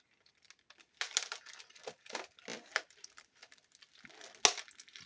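Inflatable air-column plastic packaging crinkling and tearing as it is handled and cut open with a small knife: a faint run of short crackles starting about a second in, with one sharper click near the end.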